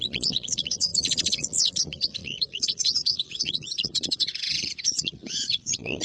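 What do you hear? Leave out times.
Caged European goldfinch singing.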